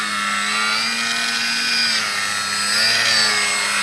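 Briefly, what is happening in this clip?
Radio-controlled aerobatic airplane's motor and propeller whining overhead, the pitch rising and falling with the throttle.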